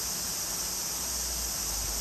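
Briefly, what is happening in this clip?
Steady summer cicada chorus, an unbroken high hiss, with low wind rumble on the microphone swelling now and then.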